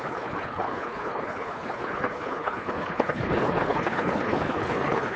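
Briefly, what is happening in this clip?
Steady wind and road noise of a car driving at speed, a constant low rush with no engine note standing out.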